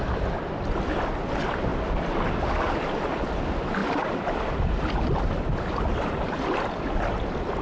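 Steady noise of wind on the microphone and river water lapping at a sandy shore, with a few faint short rustles.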